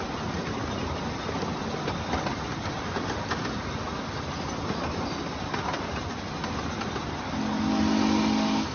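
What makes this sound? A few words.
steam whistle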